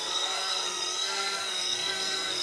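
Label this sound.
drone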